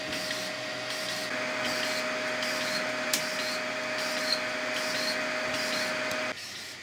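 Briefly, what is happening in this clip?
3D printer running an extreme retraction test.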